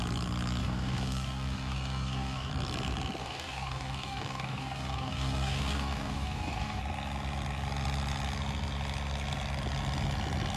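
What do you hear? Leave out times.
Swaraj 855 tractor's three-cylinder diesel engine running under load as it hauls a heavily loaded trolley, its engine speed rising and falling a few times.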